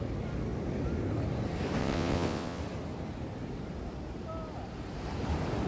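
Small sea waves breaking and washing up a sandy beach, the wash swelling loudest about two seconds in and again near the end, with wind rumbling on the microphone.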